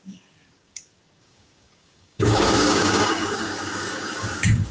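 Hoover front-loading washing machine drum turning at the start of a wash: a sudden rush of sloshing water and tumbling wet laundry over a low motor hum, fading over about two seconds and ending in a thud as the load drops. Two faint clicks come before it.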